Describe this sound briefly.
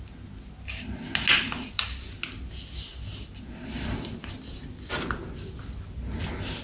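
A sheet of A4 paper being folded and creased by hand: faint rustling and sliding of paper under the fingers.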